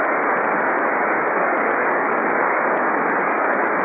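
Steady hiss of the 23 cm SSB receiver with no signal coming through, cut off sharply above the voice band. It is the band noise heard on receive between transmissions of an Earth–Moon–Earth contact.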